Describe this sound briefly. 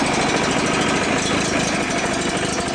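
Sachs KM3 110 cc Wankel rotary engine of a Wolf rotary lawnmower running steadily.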